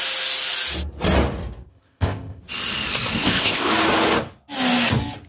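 Power tools working sheet aluminum in a run of separate bursts: a loud stretch of about a second at the start, two short bursts, a longer run of nearly two seconds, and a last short burst, with brief quiet gaps between.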